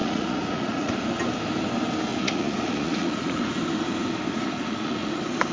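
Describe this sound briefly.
Samosas frying in a large iron kadai of oil over a gas stove, a steady sizzle and burner noise.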